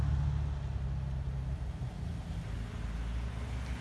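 Engines of parade vehicles driving slowly past close by: a low, steady rumble that eases slightly after about a second.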